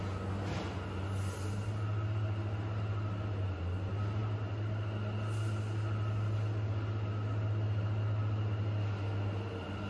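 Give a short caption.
New York City subway train in an underground station: a loud, steady low hum with two faint high whines held over it.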